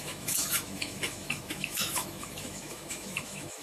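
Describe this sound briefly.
Eating by hand: about seven sharp clicks and taps spread out with pauses between them, from fingers picking food out of a takeaway box and from chewing, over a faint low hum.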